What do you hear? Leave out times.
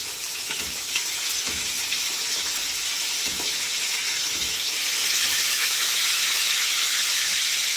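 Whole fish frying in hot oil in a pan, sizzling steadily with scattered pops and crackles as hot oil is spooned over the top of the fish.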